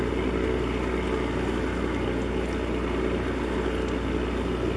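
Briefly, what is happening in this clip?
Container ship's diesel engines running steadily: an even, low hum that holds at one level throughout.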